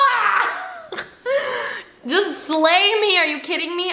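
A woman's excited wordless vocal reaction: a loud whoop rising sharply in pitch, then a few shorter breathy exclamations and laughing sounds with wavering pitch.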